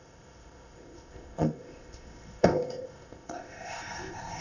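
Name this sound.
clicks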